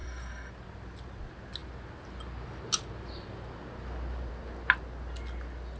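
Metal spoons and a ladle clinking a few times against small ceramic bowls during eating, sharp single clinks about one and a half, two and a half and four and a half seconds in, over a low steady rumble.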